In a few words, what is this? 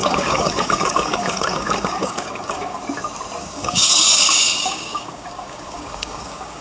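scuba regulator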